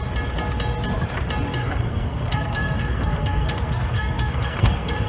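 Railroad crossing bell ringing in rapid, even strikes, about four a second, warning of an approaching train, with a low rumble underneath.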